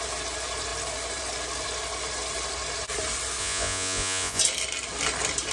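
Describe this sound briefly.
Vegetables frying and sizzling in oil in a large aluminium pot while a wooden spatula stirs them.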